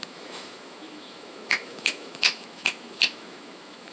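Five finger snaps in a steady rhythm, about 0.4 s apart, starting a little under halfway through.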